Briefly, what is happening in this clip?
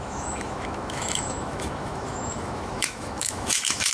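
Wire strippers clicking and snipping in several quick bursts as they bite into and pull the insulation off thin doorbell wires, over a steady low hiss.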